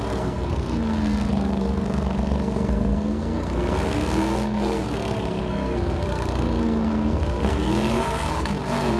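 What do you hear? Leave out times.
Pickup truck engine revving hard in a burnout, rear tyres spinning on a water-wetted pad.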